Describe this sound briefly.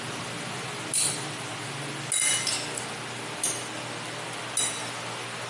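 Metal spoon and fork clinking against a plate while eating, about five sharp clinks at uneven intervals.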